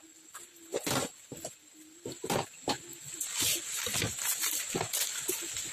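Irregular knocks, clicks and light clatter of kitchen items being handled, such as plastic food containers lifted from a shelf and set down. A few louder knocks stand out among the softer clicks.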